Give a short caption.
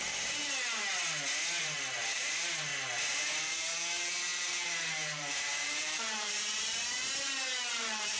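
High-revving two-stroke engine running under load on a dyno.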